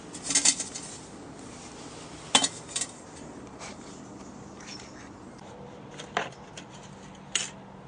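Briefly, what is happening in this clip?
Thin steel parts of a homemade oil-filter-can wood stove (the perforated tube and its metal grate) clanking as they are handled and set down.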